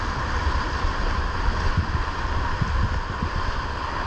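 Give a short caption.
River rapids rushing steadily, with wind buffeting the microphone in uneven low gusts.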